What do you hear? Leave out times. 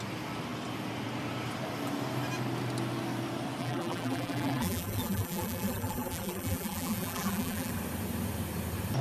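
Scattered hammer blows and metal clinks, some ringing briefly, on the steel of a truck rim.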